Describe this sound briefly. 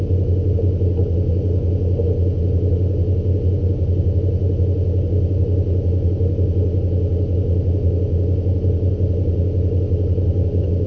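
An engine idling steadily: a low, even drone that does not change.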